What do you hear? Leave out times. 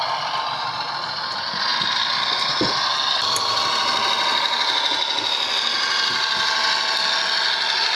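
Bachmann OO gauge Class 150 DMU model's sound decoder playing its diesel engine sound through the model's small on-board speaker as the train runs. The sound is thin with no deep bass.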